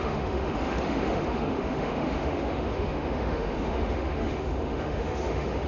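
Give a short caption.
Steady noise of traffic and rain on a wet city street, with a deep rumble underneath.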